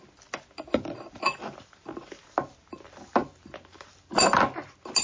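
Fluffy shaving-cream slime squished and pulled by hand in a ceramic bowl, with sticky squelching clicks, and a metal spoon clinking against the bowl. The clicks come scattered, then bunch together louder near the end.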